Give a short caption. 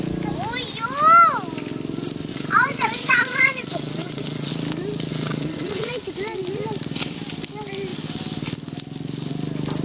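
Chicken grilling over a small wood fire, sizzling and crackling, under children's voices calling out. A steady low hum runs underneath.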